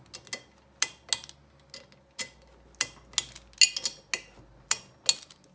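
Socket wrench ratchet clicking in irregular runs of sharp ticks while tightening the cylinder head bolts of a Mercury 3.3hp two-stroke outboard powerhead.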